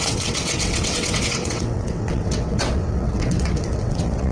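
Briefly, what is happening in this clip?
Foil instant-ramen seasoning sachets and wrapper crinkling and rustling as they are handled and squeezed out over a pot.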